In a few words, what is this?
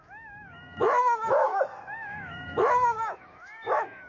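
dog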